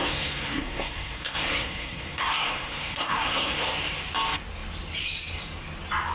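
Steel spatula stirring and scraping thick rendang spice paste around a metal wok, with sharp clinks and scrapes against the pan about once a second over the sizzle of the paste frying.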